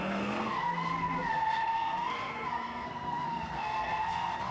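Car tyres squealing in one long, unbroken drift: a high, slightly wavering squeal, with the car's engine running underneath.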